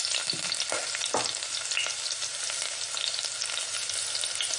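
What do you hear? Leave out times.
Vegetables stir-frying in a hot pan.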